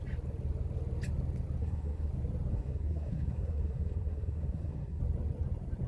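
Steady low rumble of a fishing boat's engine running, with wind buffeting the microphone. A single light click about a second in.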